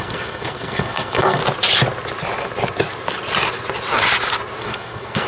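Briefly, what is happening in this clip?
Hands opening a paperboard model box: scattered taps, clicks and scrapes of cardboard as the lid flap is lifted.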